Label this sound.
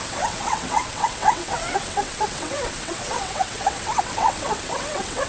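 puppy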